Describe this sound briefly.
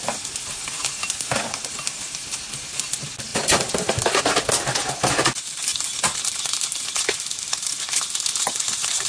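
Salad being made by hand at a kitchen counter: arugula going into a ceramic bowl, with scattered clicks, rustles and knocks of handling containers and utensils. A steady high hiss runs underneath.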